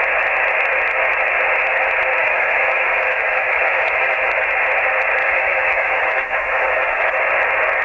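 Steady rushing static from a Yaesu FT-857D transceiver's speaker on the 80-metre band in lower sideband. It is band noise reading S7 to S8 on the S-meter, so heavy that the band is unusable for hearing other stations. It cuts off near the end as the radio is switched to another band.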